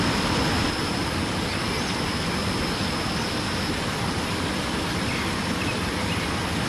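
Waterfall rushing steadily. A thin, high, steady insect buzz stops about halfway through, and a few faint bird chirps come and go.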